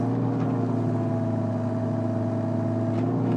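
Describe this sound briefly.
Volvo excavator's diesel engine and hydraulics running steadily, heard from inside the cab.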